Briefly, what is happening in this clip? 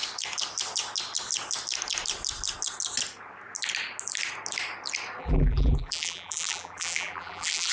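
Fast, wet mouth sounds close to a microphone.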